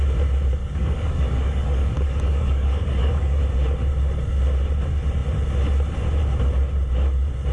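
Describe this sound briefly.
Wind buffeting the microphone as a steady low rumble while a Yamaha YZF-R3's parallel-twin engine runs evenly underneath at a steady cruise.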